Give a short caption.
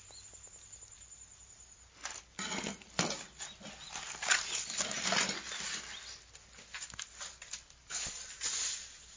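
Palmyra palm fruits being cut with a billhook knife: irregular sharp chops into the fruits' fibrous husks, mixed with rustling and scraping as the husks are handled.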